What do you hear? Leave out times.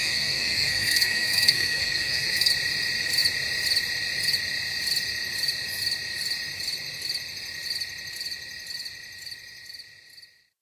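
Rainforest night chorus of insects and frogs.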